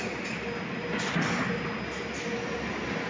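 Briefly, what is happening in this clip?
Moscow metro train standing at the platform with its doors shut, its equipment humming steadily with a constant tone.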